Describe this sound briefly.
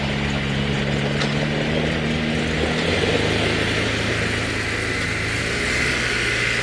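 Polaris Ranger 6x6 utility vehicle engines running and revving as the vehicles pull away.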